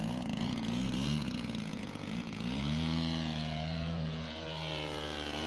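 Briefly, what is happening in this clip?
Radio-control 3D aerobatic plane's engine and propeller, its note rising and falling again and again as the throttle and passes change.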